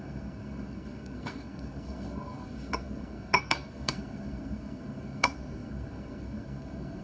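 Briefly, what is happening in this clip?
Eggs tapped and cracked on the rim of a glass tumbler.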